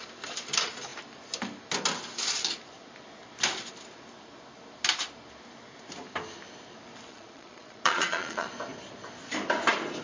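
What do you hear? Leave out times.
Metal clinks and scrapes from a long-handled tool knocking and dragging on a barrel smoker's metal grate, in irregular bursts.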